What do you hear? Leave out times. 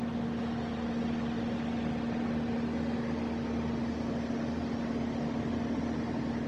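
Large Mitsubishi diesel engine of a Kohler generator set running at steady speed: a constant, even drone with a steady hum and no change in pitch.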